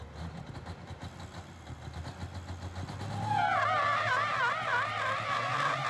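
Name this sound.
semi truck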